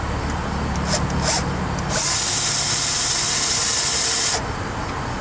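Handheld power drill boring into copper refrigerant tubing. After a few clicks, it runs for a steady stretch of about two seconds, starting partway in and stopping near the end.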